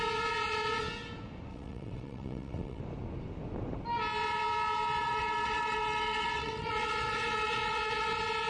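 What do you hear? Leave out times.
Train running with a steady low rumble while its locomotive's horn sounds.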